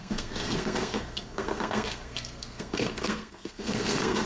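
Cardboard shipping box being opened by hand: flaps pulled back and cardboard scraping, with scattered sharp clicks and taps.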